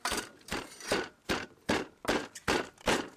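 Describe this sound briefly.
Steel meat cleaver chopping raw meat on a thick round wooden chopping block.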